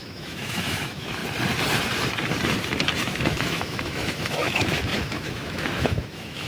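Tent door being unzipped and the tent fabric rustling as the flap is handled and pulled open, dying down a little after five and a half seconds in.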